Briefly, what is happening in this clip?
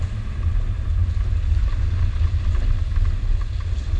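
Land Rover Discovery 2's V8 engine and drivetrain heard while the truck crawls along an off-road trail, a steady low rumble.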